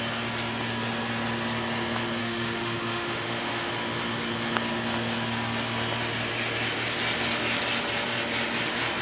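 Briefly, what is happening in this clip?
Carrier central air-conditioner outdoor condensing units running: a steady rush of air from the condenser fan over a steady low hum.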